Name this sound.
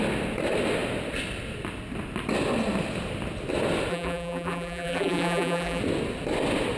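tennis ball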